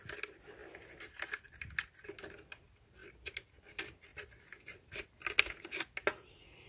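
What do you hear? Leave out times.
Fingers handling the plastic parts inside a Mercedes-Benz W211 door mirror housing: faint, irregular small clicks and scrapes.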